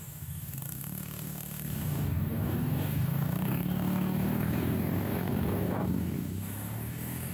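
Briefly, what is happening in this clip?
Kawasaki W800 parallel-twin motorcycle engine running steadily while riding.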